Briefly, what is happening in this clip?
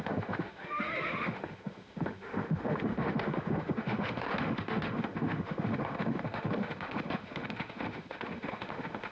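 Several horses galloping: a fast, dense run of hoofbeats.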